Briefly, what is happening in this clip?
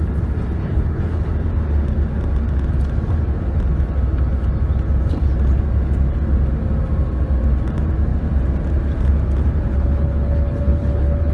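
Car driving along a paved road, heard from inside the cabin: a steady low rumble of engine and tyres, with a faint engine hum that drifts slowly up and down in pitch and an occasional faint tick.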